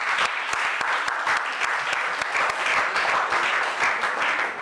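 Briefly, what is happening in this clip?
Audience applauding.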